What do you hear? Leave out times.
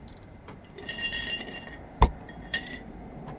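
Metal hand tools clinking: a few faint ticks.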